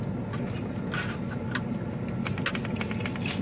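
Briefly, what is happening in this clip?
Steady low hum of a vehicle heard from inside its cabin.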